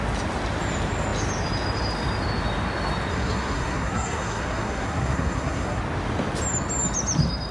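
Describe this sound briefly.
Songbirds singing in the surrounding trees, repeated high chirps and trills, over a steady low background hum of open-air noise.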